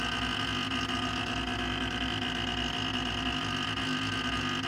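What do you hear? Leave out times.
Creality Ender 5 Pro's Z-axis drive grinding steadily, a constant whine that does not change in pitch. The Z axis is stuck with the bed at the top near the extruder, and the motor keeps driving against it.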